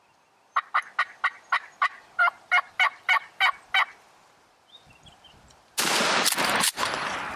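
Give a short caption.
Wild turkey gobblers gobbling in rapid rattling runs, over and over.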